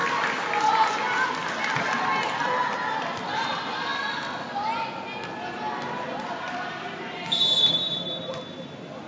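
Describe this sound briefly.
Indoor volleyball rally in a large hall.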